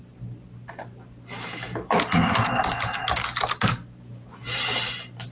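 Typing on a computer keyboard: a few keystrokes about half a second in, then a quick run of keystrokes for about two seconds, followed by a short soft hiss near the end.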